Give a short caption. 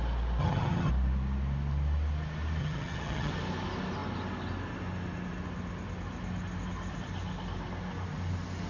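East Midlands Railway Class 222 Meridian diesel multiple unit approaching at speed and passing close.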